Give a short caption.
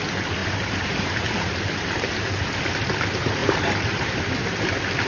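Tubewell water flowing steadily into a concrete tank, a continuous rushing stream, with a faint steady low hum underneath.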